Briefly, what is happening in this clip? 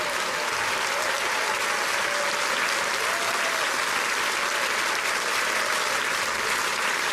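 A large audience applauding: dense, continuous clapping at a steady level.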